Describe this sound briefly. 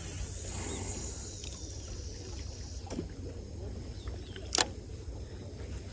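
A spinning-rod cast: a sharp swish as the rod whips forward.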